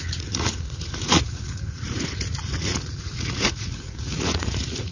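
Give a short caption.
Rustling and crinkling of a nylon mesh net bag being handled, with four sharp crackles.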